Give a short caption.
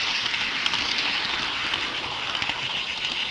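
HO-scale model train rolling along its track, a steady high-pitched rush of wheels on rails that grows a little louder.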